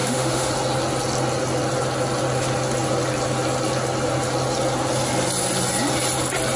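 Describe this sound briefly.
Ribeye steaks sizzling in foaming butter and olive oil in a hot cast-iron skillet as they are laid in with tongs, over a steady low hum.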